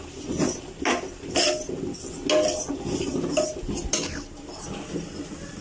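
A steel spatula clinking and scraping against a kadai while stirring grated carrots simmering in milk, about six sharp metallic knocks at irregular intervals, each with a brief ring.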